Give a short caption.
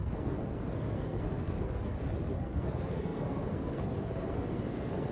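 Steady motor-vehicle engine drone with wind rumble on the microphone.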